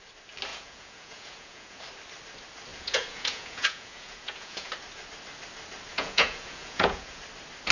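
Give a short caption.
Bursts of rapid ticking and scattered sharp clicks as the bolt on the horn mounting bracket is worked with hand tools.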